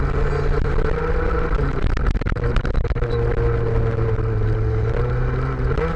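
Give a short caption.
MBK Nitro racing scooter's engine running hard, heard from on board, its revs rising and falling again and again, with the engines of other mopeds around it.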